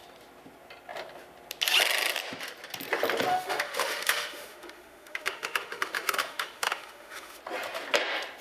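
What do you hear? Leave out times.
Bosch cordless drill/driver run in several short bursts, driving the mounting screws of a fluorescent-light ballast into a sheet-aluminium light fixture, with clatter from handling the metal housing.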